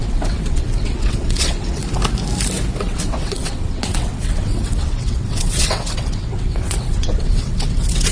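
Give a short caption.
Hand-cranked areca nut peeler stripping dry husks off areca (betel) nuts.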